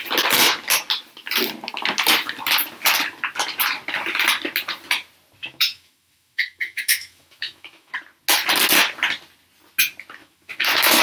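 Plastic parts bag crinkling and rustling as it is opened and handled, in irregular bursts with a short lull in the middle.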